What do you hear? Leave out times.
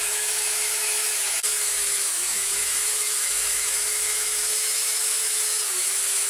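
Electric drill spinning a wire brush against a rusty cast-iron vice part to scour off the rust: a loud, steady motor whine over the hiss of the wire bristles, the pitch dipping briefly now and then.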